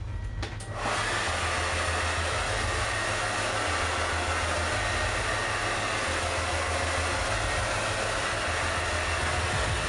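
Hand-held hair dryer switched on about half a second in, then blowing with a steady, even whoosh. It is drying gel worked into mohawk spikes so they set hard.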